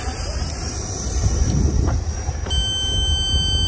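RC transmitter's flight timer alarm sounding a steady, high beep for the last second or so, signalling that the timed flight is up.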